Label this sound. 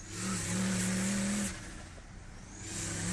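car engine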